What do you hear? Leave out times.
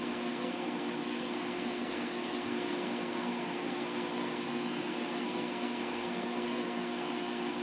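Hobby spray booth's extraction fan running steadily: an even motor hum with a steady rush of air.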